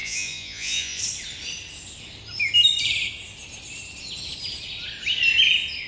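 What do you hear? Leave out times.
Songbirds singing and chirping in a busy chorus of short, quick notes and fast runs of repeated down-slurred notes, with no pause.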